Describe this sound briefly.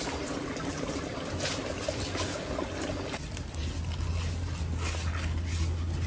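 Shallow stream water trickling, with scattered short clicks and scrapes throughout.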